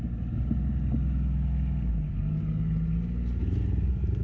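Off-road vehicle engine running steadily at low revs. Its note rises slightly a little after two seconds in and holds for about a second.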